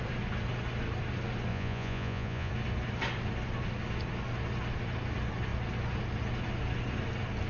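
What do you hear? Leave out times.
Steady low background hum under an even hiss, unchanging throughout.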